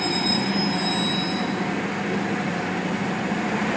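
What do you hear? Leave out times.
City bus engine running at a bus stop with a steady low drone, joined by thin high-pitched tones.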